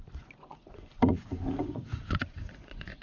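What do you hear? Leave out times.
Canoe being paddled across calm water: irregular paddle strokes splashing and dripping.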